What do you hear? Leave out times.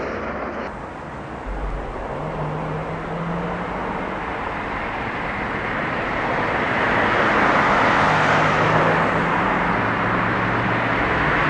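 Distant vehicle noise: a rumbling hum that swells and fades in slow waves, from the far-off train and road traffic.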